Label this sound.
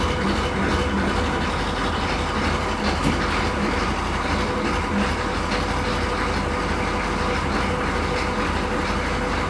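diesel engine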